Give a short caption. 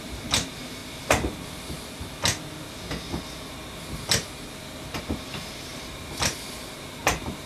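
Stepper exercise machine clicking with each step.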